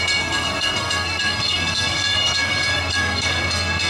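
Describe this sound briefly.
Grade-crossing warning bell ringing steadily with an even, repeating pulse as an Amtrak passenger train led by F40PH diesel locomotives approaches.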